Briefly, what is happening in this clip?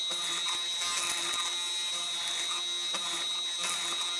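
Benchtop hollow-chisel mortiser running with a steady high whine as its square chisel is plunged again and again into a wooden board, chewing out a mortise.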